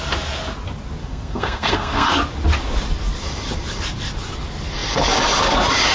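Cardboard pizza boxes being handled, rubbing and scraping: a few short scrapes and a knock about two seconds in, then a longer rustling scrape near the end.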